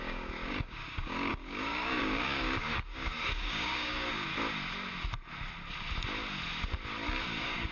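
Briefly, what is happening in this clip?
Honda CRF250R motocross bike's single-cylinder four-stroke engine revving up and falling back again and again as it is ridden hard through the gears. Wind noise and short rattles and knocks from the bike run underneath.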